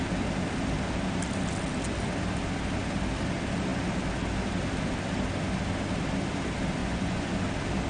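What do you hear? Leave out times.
Steady mechanical hum with hiss, unchanging throughout.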